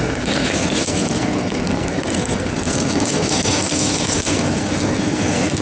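Rustling and crinkling handling noises: an irregular run of light crackles, busiest around the middle.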